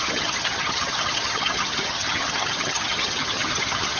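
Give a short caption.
Flowing water: a faint trickle under a steady high insect drone.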